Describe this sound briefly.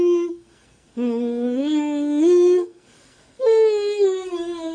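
A girl humming three phrases with a marker pen held between her lips. The first two climb in steps; the last and longest slides steadily downward.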